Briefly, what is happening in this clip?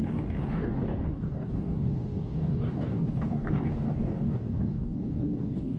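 Steel roller coaster train running at speed along its track: a steady wheel rumble with wind rushing over the front-seat microphone.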